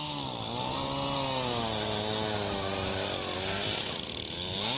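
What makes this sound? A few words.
chainsaw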